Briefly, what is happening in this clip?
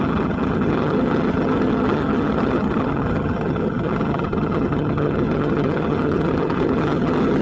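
KTM Duke 250's single-cylinder four-stroke engine running on the move, close to the exhaust, over steady wind and road noise.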